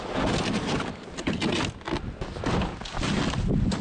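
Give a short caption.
Ice-fishing gear being loaded into a plastic sled: an irregular run of thunks, knocks and bumps as a cooler, a propane tank and other gear are set in and shifted about.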